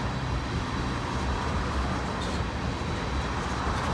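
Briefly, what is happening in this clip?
Steady rolling rumble of a passing train.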